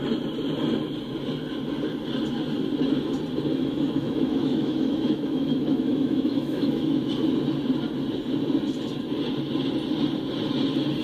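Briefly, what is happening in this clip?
Freight cars rolling past at close range: a steady rumble of steel wheels running on the rails.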